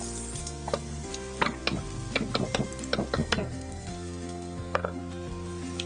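Diced carrots tipped into a nonstick frying pan of hot oil, sizzling. A run of small sharp clicks between about one and a half and four seconds in as the pieces land in the pan.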